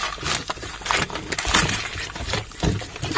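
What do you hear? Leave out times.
Wooden stick stirring and scraping cement powder and water around a mixing bucket in quick irregular strokes, breaking up clumps as the cement is mixed into a paste.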